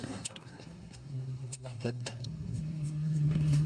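A motor vehicle engine's low, steady hum, growing louder over a couple of seconds and cutting off abruptly near the end, with a few sharp metallic clicks of hand tools.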